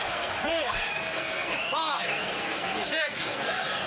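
A boxing referee shouting the knockdown count over a kneeling fighter, one number about every second. The count carries over steady arena crowd noise, with a few sharp clicks.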